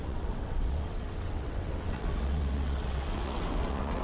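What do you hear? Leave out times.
Road traffic on a busy multi-lane street: several cars pass close by one after another, their engine and tyre noise swelling and fading over a steady low rumble.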